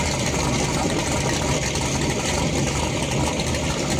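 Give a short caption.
Car engine idling steadily with a fast, even mechanical clatter and no revving.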